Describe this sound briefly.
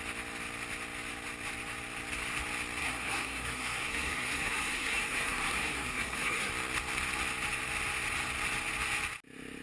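Honda CRF250M single-cylinder engine running at cruising speed under loud wind rush on the helmet.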